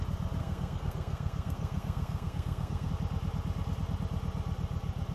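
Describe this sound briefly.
Kawasaki Vulcan 1700 Voyager's V-twin engine running steadily under way with a deep, even rumble.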